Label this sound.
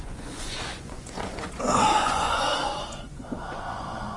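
sigh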